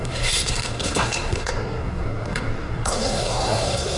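Ice poured from a scoop into a martini glass, clinking and rattling, to chill the glass. About three seconds in, a bar soda gun starts spraying onto the ice with a steady hiss.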